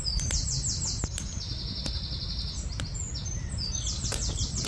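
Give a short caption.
Songbirds singing repeated trilled phrases over the irregular crackle and pop of a wood fire burning in a folding stainless-steel camp stove, with a low rumble underneath.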